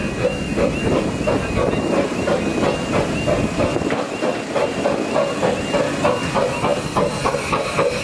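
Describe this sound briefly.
A Romney, Hythe & Dymchurch Railway 15-inch-gauge steam train passes over a level crossing.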